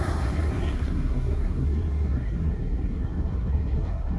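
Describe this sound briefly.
Car driving in traffic, heard from inside the cabin: a steady low rumble of engine and road noise.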